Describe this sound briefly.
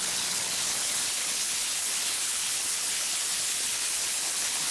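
Steady static hiss from an analog FPV video receiver's empty audio channel, with faint buzzy tones coming and going a few times.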